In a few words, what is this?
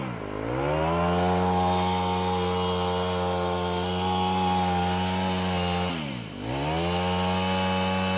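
brush cutter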